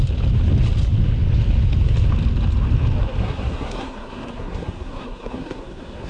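Wind buffeting the microphone over tyre and trail noise from a mountain bike on the move, with scattered clicks and rattles. The heavy low rumble drops away about four seconds in.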